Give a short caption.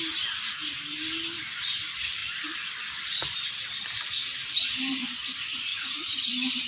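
Many small aviary birds chirping and chattering in a continuous dense wash.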